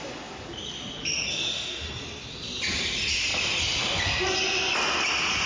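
Court shoes squeaking in short high squeals on a wooden indoor court floor as badminton doubles players move about in a rally; the squeals come thickest in the second half.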